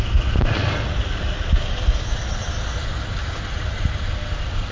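Low wind rumble on the microphone, with a few soft thumps and one sharp knock about half a second in.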